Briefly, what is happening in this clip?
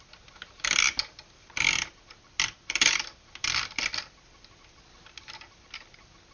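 A plastic toy tow truck's crane arm being handled inside its box.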